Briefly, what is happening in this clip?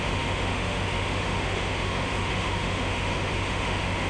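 Steady engine hum of a diesel-hauled commuter train standing with its engine idling, unchanging throughout, with no wheel or rail noise.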